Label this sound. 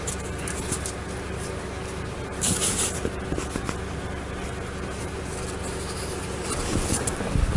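rustling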